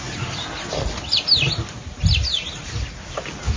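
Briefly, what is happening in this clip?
Small birds chirping in quick, downward-sweeping notes, over scattered low thuds.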